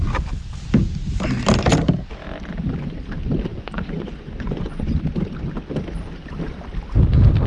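Water splashing and lapping against a Hobie kayak's hull as it moves, with a few sharper splashes or knocks in the first two seconds. Wind starts buffeting the microphone about seven seconds in.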